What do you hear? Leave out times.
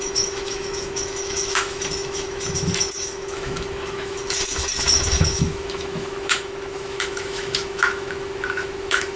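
A baby handling small plastic toys: scattered clicks and taps.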